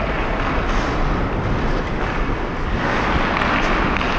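Wind rushing over a helmet-mounted GoPro's microphone as the wearer skates, mixed with the hiss of skate blades on the ice. The rush grows louder about three seconds in.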